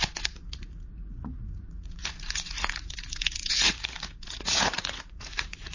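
Plastic wrapper of a football trading-card pack being torn open and crinkled in the hands, with crackling throughout and two louder rips about three and a half and four and a half seconds in.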